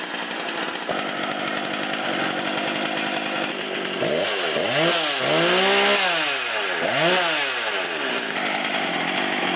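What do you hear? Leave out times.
Husqvarna 154 chainsaw's two-stroke engine running after a rebuild with a sanded cylinder and a new piston and ring.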